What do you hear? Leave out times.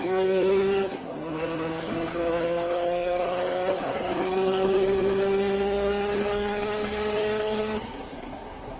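Scion FR-S race car's flat-four engine pulling hard under full throttle, heard from inside the cabin, its pitch rising.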